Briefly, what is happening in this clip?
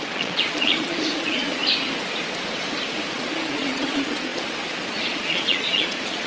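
Countryside ambience: a steady rushing hiss with birds chirping briefly now and then.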